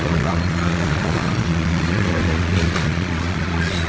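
Steady low rumble of background noise throughout, with faint voices mixed in.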